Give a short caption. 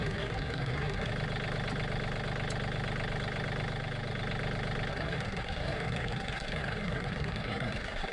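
John Deere 4200 compact tractor's three-cylinder diesel engine idling steadily.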